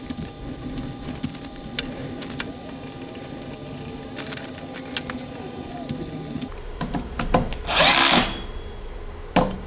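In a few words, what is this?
cordless drill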